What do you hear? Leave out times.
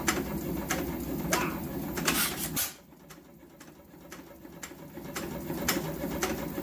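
A 1915 Majestic 5 hp hit-and-miss engine coasting on its flywheels with a steady run of regular mechanical clicking and a hum.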